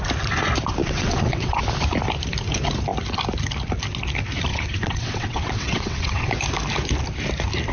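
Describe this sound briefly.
Great Pyrenees dog lapping water and eating wet food from a stainless steel bowl: quick wet licking and chewing clicks.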